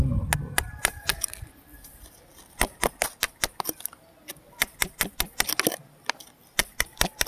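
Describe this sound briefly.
Thin metal rod prodding and scraping through wet sandy gravel, clicking sharply against pebbles in quick runs of ticks.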